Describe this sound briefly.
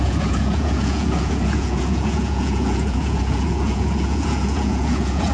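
Groundnut threshing machine running steadily under load as peanut plants are fed through it: a continuous engine-and-machinery drone with a constant low hum.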